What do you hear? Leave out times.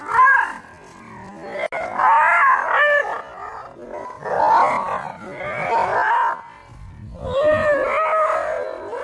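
Dogs yelping and barking in fright at a fake tiger toy. First come long, wavering cries.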